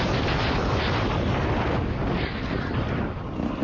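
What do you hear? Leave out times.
Yamaha YZ 144 two-stroke dirt bike engine running hard under throttle, with wind buffeting the helmet microphone.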